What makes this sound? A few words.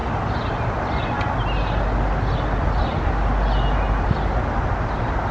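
bird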